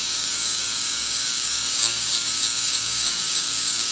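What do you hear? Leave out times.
Quantum One permanent-makeup machine buzzing steadily as its needle cartridge shades latex practice skin.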